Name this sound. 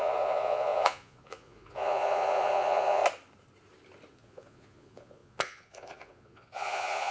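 film camera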